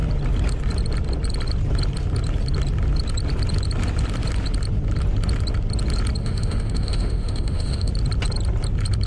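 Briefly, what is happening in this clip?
Off-road 4x4 driving along a dirt track, heard from inside the cab: steady engine and drivetrain noise with tyre rumble.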